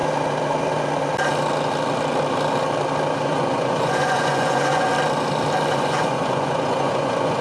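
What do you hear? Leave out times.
ALLWIN Grind Force belt sander running with a steady motor hum while a small metal washer is ground against the abrasive belt. The grinding gets louder and harsher in three stretches, each time the piece is pressed harder to the belt.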